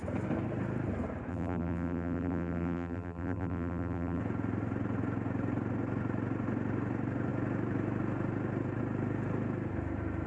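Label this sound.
motorcycle engine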